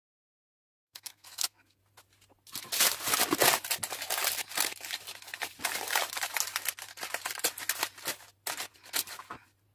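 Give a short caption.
Baking parchment crinkling and rustling as it is handled and peeled away from freshly baked cloud bread, in several long stretches with short pauses between them.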